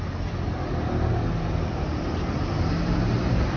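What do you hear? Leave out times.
Road traffic passing on a city street.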